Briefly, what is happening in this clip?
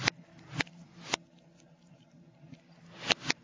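Wood fire of burning logs crackling, played backwards: irregular sharp pops and snaps, clustered in runs of several at a time, over a faint steady low hum.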